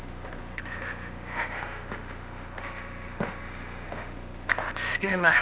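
A few footsteps under a steady low hum, with a short burst of voice near the end.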